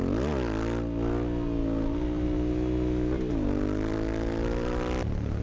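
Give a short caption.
Yamaha Ténéré 700's parallel-twin engine through an Akrapovič exhaust, heard from the rider's seat while riding.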